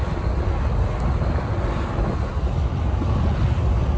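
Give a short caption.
Small outboard motor running at speed on an aluminium boat crossing choppy water. Heavy wind noise on the microphone and the rush of the wake and waves are mixed in. The sound is loud and steady throughout.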